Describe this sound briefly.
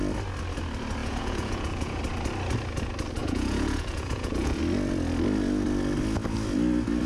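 Husqvarna TE 300i two-stroke enduro motorcycle ridden on a trail.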